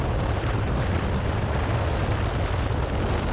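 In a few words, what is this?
motorcycle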